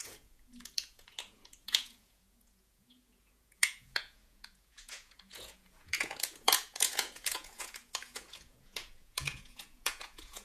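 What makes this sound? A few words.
nails on plastic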